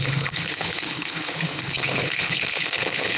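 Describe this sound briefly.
Eggs frying in hot oil in a pan: a steady crackling sizzle, thick with small spattering pops.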